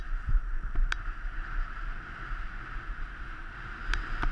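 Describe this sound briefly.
Wind buffeting the microphone of a helmet-mounted camera, with the hiss and swish of a snowboard cutting through powder snow. The noise rises and falls with the turns, and sharp clicks come now and then.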